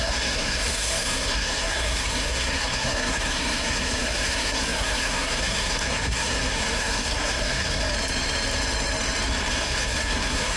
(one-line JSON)
{"title": "Palackého museum, from the kitchen", "date": "2011-01-04 12:00:00", "description": "from the kitchen, teapot of the frantisek Palacky", "latitude": "50.08", "longitude": "14.42", "timezone": "Europe/Prague"}